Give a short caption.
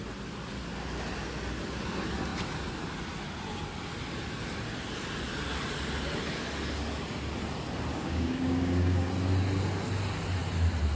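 Street traffic noise, growing louder.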